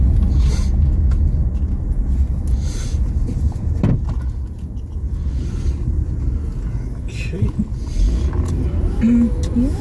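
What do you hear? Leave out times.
Car driving on a paved road, heard from inside the cabin: a steady low rumble of tyres and engine.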